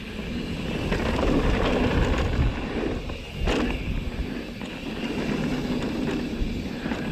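Mountain bike running down a rough dirt trail: tyres on dirt and the bike rattling over the bumps, with one sharp knock about three and a half seconds in.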